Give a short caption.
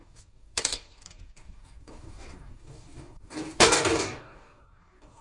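Metal clinks and clatter as a gas oven's igniter is worked loose from its mount beside the steel burner tube and lifted out. Irregular sharp knocks.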